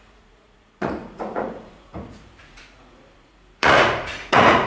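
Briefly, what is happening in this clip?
Repeated hammer blows: a few light taps.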